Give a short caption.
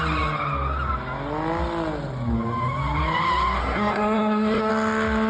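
A car doing donuts.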